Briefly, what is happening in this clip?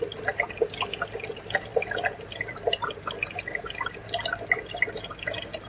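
Aquarium water trickling and bubbling: a steady, dense patter of small drips and splashes.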